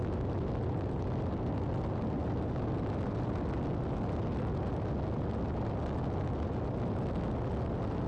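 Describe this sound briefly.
Airbus AS350 B3 Esquilo helicopter in flight: steady noise of its single turboshaft engine and rotors.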